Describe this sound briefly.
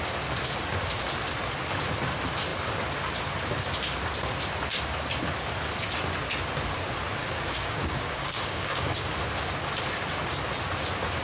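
Steady rain: an even hiss of falling rain with many sharp ticks of single drops splashing, scattered unevenly throughout.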